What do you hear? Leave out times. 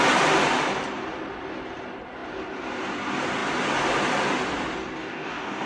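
Meinl 22-inch sea drum tilted slowly back and forth, the loose beads inside rolling across the head in a surf-like wash. The sound swells and fades.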